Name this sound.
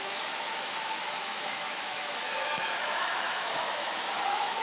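players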